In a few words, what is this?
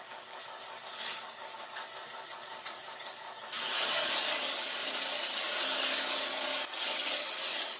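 wood lathe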